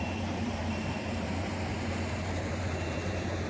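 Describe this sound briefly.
Skid steer engine running steadily under load, driving a brush mower on its front.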